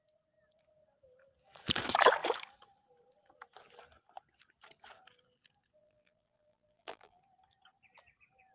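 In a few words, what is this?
water splash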